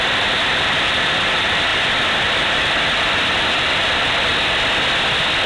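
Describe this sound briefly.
A group of Mamod toy steam engines running together under steam: a loud, steady hiss with no separate beats standing out.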